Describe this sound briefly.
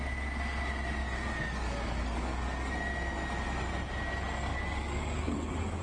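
Diesel engines of a Caterpillar 627G scraper and a Cat 825 soil compactor working under load: a steady heavy rumble.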